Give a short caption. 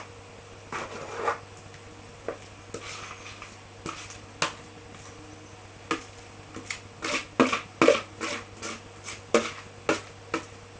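Metal spoon scraping a soft, wet mixture out of a plastic mixing bowl into a baking dish.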